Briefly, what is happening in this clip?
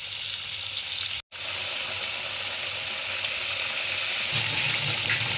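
Moong dal and cabbage pakoras deep-frying in hot oil: a steady sizzle with fine crackling as the batter bubbles.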